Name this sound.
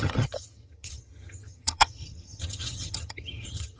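motorcycle engine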